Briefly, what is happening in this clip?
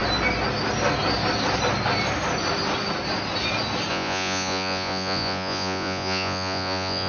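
Crawler bulldozer working over rock fill: its diesel engine runs steadily under a continuous clatter and squeal of steel tracks.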